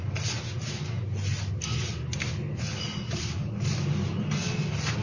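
A hand rubbing and mixing dry maize and wheat flour, with oil and spices, against a steel plate. Repeated scraping, rustling strokes come roughly two a second over a steady low hum.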